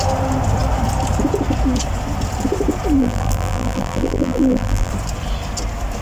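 A flock of domestic show pigeons (Polish show homers and Silesian shield pigeons) cooing, with several low falling coos between about one and a half and four and a half seconds in.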